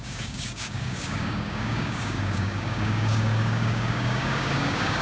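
ZIL truck engine running under load as the truck works in deep mud where it has got stuck. Its steady note grows louder from about a second in.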